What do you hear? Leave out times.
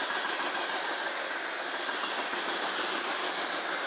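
Tank cars and gondolas of a manifest freight train rolling past.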